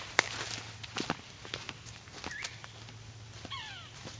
Walking on Trail in Spring with Birds
Walking on a forest trail in spring